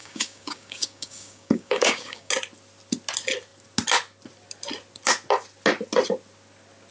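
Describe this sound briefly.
Hands handling squares of patterned paper and card stock on a tabletop.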